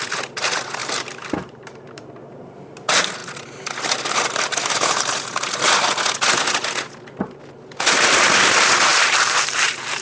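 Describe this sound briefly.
Parchment paper being crumpled and pressed into a glass baking dish.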